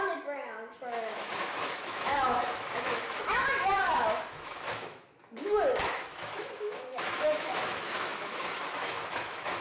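Brown paper bag rustling as hands rummage inside it for markers, in two long stretches with a short break near the middle. Short bits of voices come through between and over the rustling.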